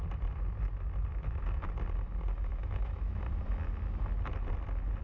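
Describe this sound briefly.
Polaris RZR side-by-side's engine running steadily as it drives along a dirt trail.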